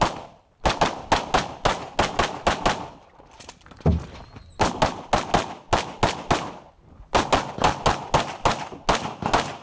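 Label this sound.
pistol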